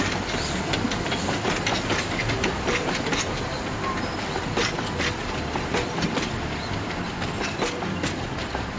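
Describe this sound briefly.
A two-foot gauge Ng15 steam locomotive running with its train: a steady hiss of steam over the clickety-clack of wheels on rail joints.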